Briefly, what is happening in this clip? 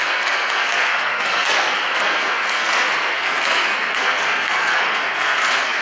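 Sustained audience applause.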